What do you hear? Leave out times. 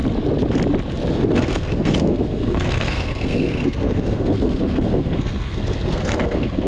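Steady wind rush on an action camera's microphone from riding a mountain bike downhill on dirt singletrack, with frequent rattles and knocks from the bike over bumps.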